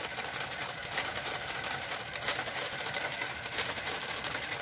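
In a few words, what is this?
knitting machine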